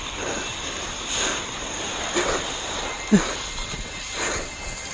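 Mountain bike riding down a snow slope: a steady rush of wind and snow, with short scraping sweeps that fall in pitch roughly once a second as the tyres slide through the snow.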